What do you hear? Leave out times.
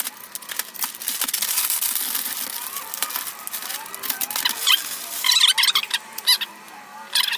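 Christmas wrapping paper crinkling and rustling as a box is wrapped, with many small clicks and rips.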